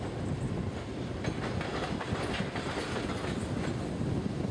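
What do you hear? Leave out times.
Freight train rolling through a yard: covered hopper cars' wheels clacking and rumbling over the rail joints, over the steady low running of a diesel locomotive.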